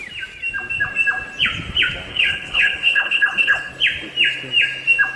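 A samyong songbird singing a persistent series of loud, clear whistled notes, each sliding sharply downward, about three a second and switching between a higher and a lower pitch.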